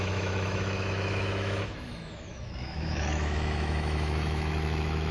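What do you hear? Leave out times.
REO M-series 2½-ton 6x6 truck's diesel engine running steadily under load while driving, heard from the cab.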